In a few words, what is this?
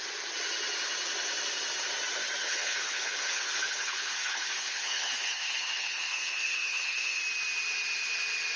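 rotary tool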